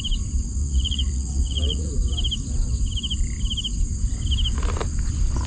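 Insects chirping in the open: a short trilled chirp repeats about every three-quarters of a second over a steady high-pitched insect drone, with a low rumble underneath. The chirping stops about four seconds in, and a few rustling clicks follow.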